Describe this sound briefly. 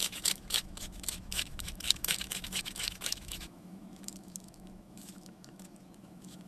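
Ferro rod being scraped over a strip of birch bark.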